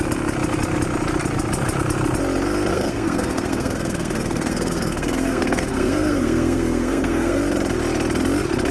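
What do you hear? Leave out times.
Dirt bike engine running on a rough trail, its revs rising and falling constantly as the throttle is worked.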